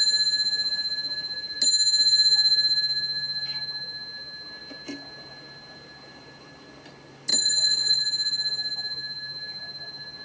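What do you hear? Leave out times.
Franz Hermle & Sons Holland moon-phase clock striking its bell.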